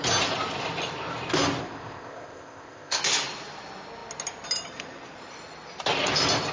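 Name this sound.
bending machine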